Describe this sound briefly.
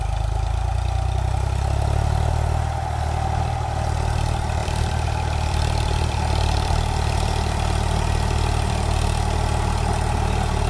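Eicher 548 tractor's three-cylinder diesel engine running steadily under load while pulling a rotavator through the soil.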